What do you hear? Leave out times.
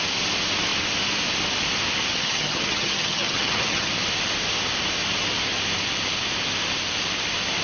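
Gasless flux-core arc welding with a Parkside PIFDS 120 A1 inverter welder on 8 mm steel: after a brief low hum.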